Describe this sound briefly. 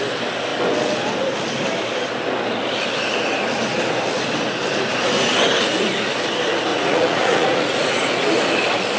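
Several electric radio-controlled mini cars racing: a steady high whirring of motors and tyres that swells and fades as cars pass by.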